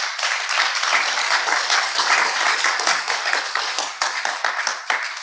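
Audience applauding, a dense clapping that thins and dies away near the end.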